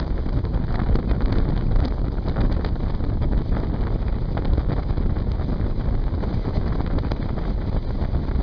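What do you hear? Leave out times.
Heavy wind buffeting the microphone at the open door of a moving passenger train, steady throughout, with the train's running noise underneath.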